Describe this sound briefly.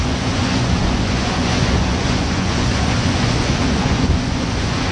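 Motorboat running at speed: a steady engine drone under rushing water from the wake and wind buffeting the microphone.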